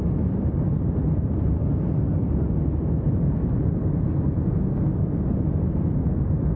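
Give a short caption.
Jet airliner's engines at takeoff power, a loud steady roar heard inside the cabin during the takeoff roll and initial climb.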